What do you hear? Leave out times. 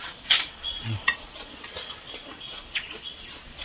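A steady, high-pitched chorus of insects runs throughout.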